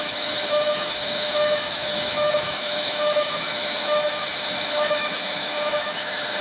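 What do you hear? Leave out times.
CNC router spindle running at high speed as the bit carves wood, a steady high whine and hiss with a tone that pulses at an even rhythm as the cutter works along the pattern.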